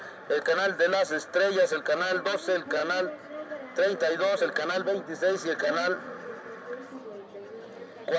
Jardín de San Luis Park, Av. 10 Ote., Centro histórico de Puebla, Puebla, Pue., Mexique - Puebla (Mexique) - 5 de Mayo
Puebla (Mexique)
La rue est saturée d'annonces publicitaires.
ambiance